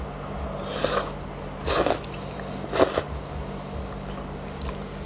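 Close-miked slurping of spaghetti in tomato sauce: three slurps about a second apart, starting about half a second in.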